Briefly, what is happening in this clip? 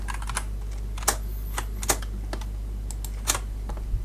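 Computer keyboard keystrokes and clicks, scattered and irregular as text is selected and retyped.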